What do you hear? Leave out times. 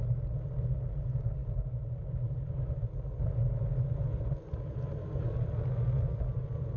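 Onewheel electric board rolling over concrete pavement: a steady, heavy rumble from its fat tyre on the rough surface, with the hub motor's whine rising and falling as the speed changes.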